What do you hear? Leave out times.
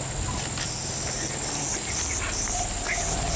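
Insects calling.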